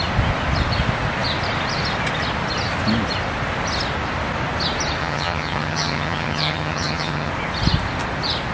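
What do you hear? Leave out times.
Forest ambience.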